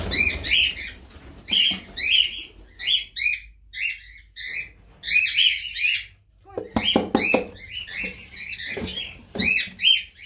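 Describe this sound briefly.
Cockatiels and a red-rumped parakeet in a small wooden carrier cage calling in short chirps, in quick runs throughout.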